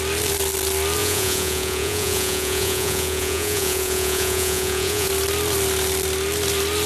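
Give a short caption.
Husqvarna 542RBS backpack brush cutter's two-stroke engine running steadily, its pitch wavering slightly as the 3.5 mm nylon line cuts through thick grass.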